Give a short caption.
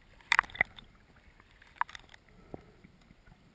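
Underwater sound picked up through a diver's camera housing during a breath-hold dive.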